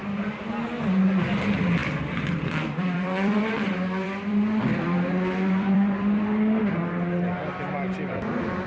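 Rally car engine revving hard on the stage, its pitch held high and stepping down and up every second or two as it changes gear and lifts.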